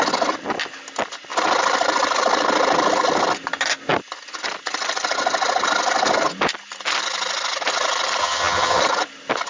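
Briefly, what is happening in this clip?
Handsaw crosscutting a block of chengal, a very hard wood.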